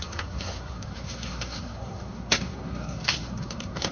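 Pieces of wood knocking as they are dropped and placed onto a burning fire in a steel grill barrel, with small ticks and crackles and a few sharper knocks in the second half.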